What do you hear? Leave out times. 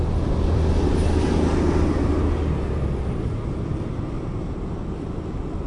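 Wind rumbling on the microphone and steady tyre noise from an e-bike riding along a paved path.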